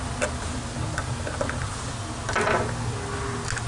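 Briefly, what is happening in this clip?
Scattered light clicks and ticks of a T20 Torx driver and small screws being worked out of the fuel heater assembly on a Duramax fuel filter head.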